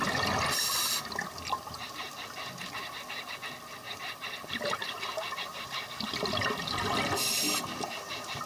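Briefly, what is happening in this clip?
Scuba diver breathing through a regulator underwater.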